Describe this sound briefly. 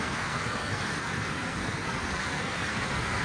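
Heavy downpour: a steady hiss of rain falling on grass and ground, with low rumbles of thunder.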